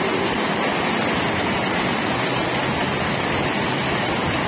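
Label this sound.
rain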